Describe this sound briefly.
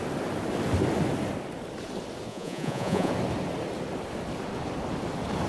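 Wind buffeting the microphone.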